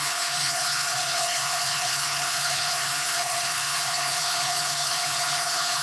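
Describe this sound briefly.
Foamtec pneumatic polishing tool running steadily, its pad scrubbing a wetted metal chamber door panel: a steady whine over a hiss and a low hum.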